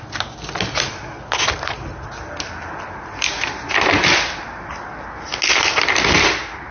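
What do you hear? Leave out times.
Spiral notebook pages being handled and turned: a series of short paper rustles, about ten spread through the stretch, with quiet gaps between.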